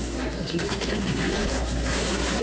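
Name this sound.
room ambience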